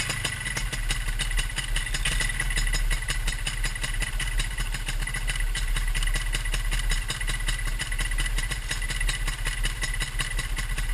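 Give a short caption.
Vittorazi Moster 185 paramotor's single-cylinder two-stroke engine idling steadily, its propeller turning.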